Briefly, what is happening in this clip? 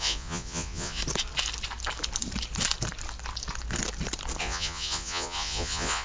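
Close-miked rabbit chewing carrot and fruit: a quick, continuous run of small wet crunching bites and munching.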